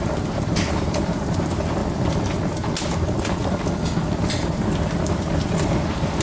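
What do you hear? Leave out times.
Wood fire burning in a fireplace.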